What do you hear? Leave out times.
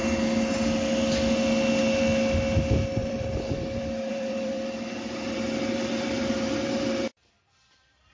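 40-horsepower DC motor running on its test supply, shunt fields at 300 volts: a steady hum with a higher whine over a rumble.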